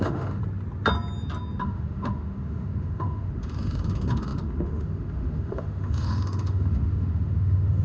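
Torque wrench ratcheting on the brake caliper bracket bolts during the first 50 foot-pound tightening pass, with metallic clinks of the socket and wrench and two sharp clicks close together near the end. A low steady rumble lies underneath.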